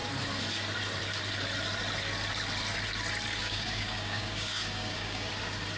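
Steady hiss of water circulating through rows of aquarium tanks, with the low hum of their filter and air pumps. A few short bursts of louder noise break in, the biggest near the end.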